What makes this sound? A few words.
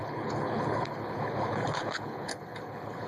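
truck engine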